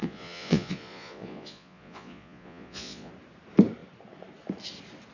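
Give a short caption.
Hands handling a disassembled baitcasting reel's parts and an aerosol can of reel maintenance spray on newspaper: scattered clicks and knocks with a few short hisses.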